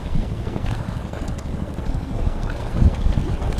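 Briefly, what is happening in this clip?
Wind buffeting the microphone over small waves lapping and splashing against a concrete seawall.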